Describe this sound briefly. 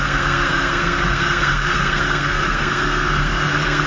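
Spec Racer Ford race car engine running hard, heard from the cockpit over a steady rushing noise.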